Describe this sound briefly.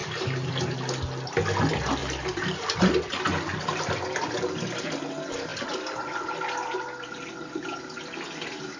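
Water poured from a plastic jerry can into a bathroom sink, splashing steadily as the basin fills with the dirty waste water siphoned out of a reef tank.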